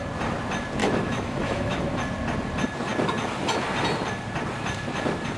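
Killer whales underwater, heard through a hydrophone: a quick, irregular series of echolocation clicks, with a faint call and a low rumble underneath.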